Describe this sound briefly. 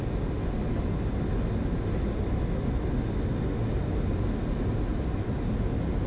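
Boeing 737-800 flight deck on final approach.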